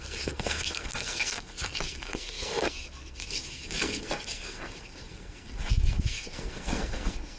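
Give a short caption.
Handling noise from a hand-held camera being moved about: irregular clicks, scrapes and rustles.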